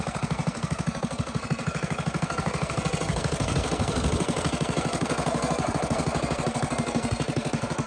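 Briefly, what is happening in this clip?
Mini bike's 196cc single-cylinder four-stroke engine running.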